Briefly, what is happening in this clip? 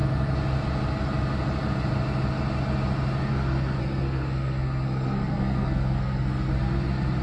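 Terex Fuchs MHL 340 material handler's diesel engine running steadily.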